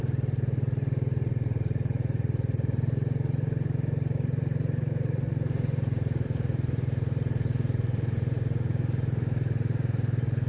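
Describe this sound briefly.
Motorcycle engine running steadily at an even, low road speed, heard from on board.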